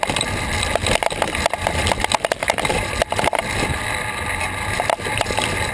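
Wind and road noise on a bicycle-mounted action camera while riding, a steady low rumble with many sharp clicks and rattles from road bumps jolting the mount.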